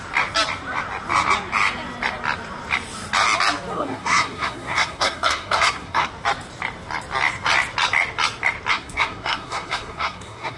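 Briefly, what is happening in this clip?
A flock of greater flamingos calling together.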